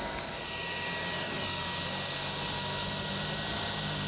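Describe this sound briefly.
Hoover H Free 500 cordless stick vacuum running over carpet.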